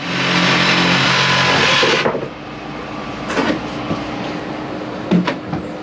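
Cordless reciprocating saw cutting through PVC drain pipe. Its motor comes up to speed at once, runs loud for about two seconds and stops abruptly. After it, a quieter steady hum runs on, with a couple of light clicks.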